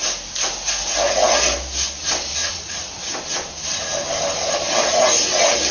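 Wooden spoon stirring and scraping a breadcrumb stuffing in a frying pan: a quick, uneven run of short scrapes.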